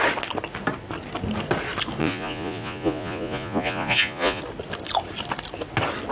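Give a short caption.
A person chewing and crunching close to the microphone, eating rice with dal and fish curry by hand and biting into raw cucumber: a dense run of small wet clicks.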